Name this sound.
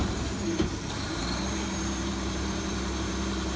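garbage truck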